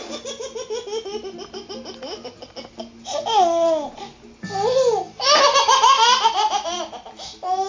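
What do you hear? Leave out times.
A six-month-old baby girl's belly laughs: repeated runs of rapid laughs with a few higher gliding squeals between them.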